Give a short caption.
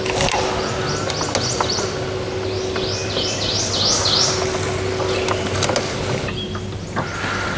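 Birds calling over a quiet river.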